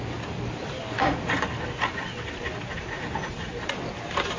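A few scattered light clicks and knocks of plastic and metal parts as the internal air regulator, with its new filter bowl, is handled and pushed back into place inside a Hypertherm Powermax 45 plasma cutter. The sharpest knock comes just under one and a half seconds in.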